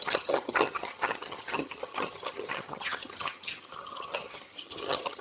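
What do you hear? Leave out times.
Close-miked chewing of a soft meatball and sauced spaghetti, with wet mouth smacks and many quick clicks.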